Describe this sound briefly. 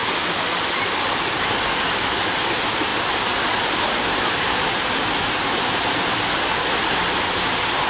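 Waterfall pouring steadily down a rock face into a pool: an even, hissing rush of water, more bright than deep.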